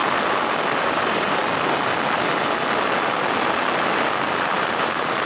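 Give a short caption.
Weedhopper ultralight's two-stroke engine running steadily in flight, mixed with heavy wind rush over the microphone.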